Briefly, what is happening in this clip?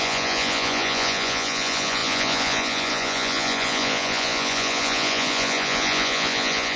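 Sawmill band saw running and ripping lengthwise through a large squared timber: a steady, unbroken machine noise.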